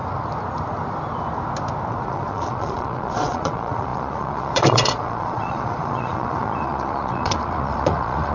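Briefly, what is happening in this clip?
Scattered clicks and knocks of timber offcuts and hand tools being handled.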